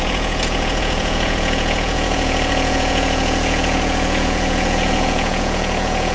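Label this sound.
tractor engine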